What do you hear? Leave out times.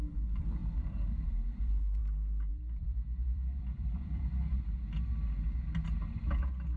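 Toyota rock crawler's engine running at low revs as it creeps over sandstone.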